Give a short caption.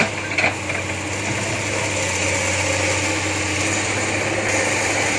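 Heavy diesel engine running steadily at a constant speed, with a low hum. A few short, sharp knocks stand out.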